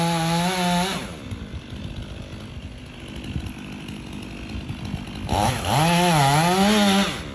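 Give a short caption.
Two-stroke chainsaw cutting into the base of a tree trunk at full throttle, its engine note sagging and recovering as the chain bites into the wood.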